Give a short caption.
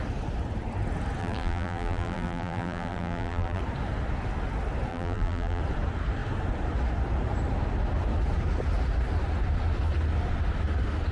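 Steady road traffic on a multi-lane highway.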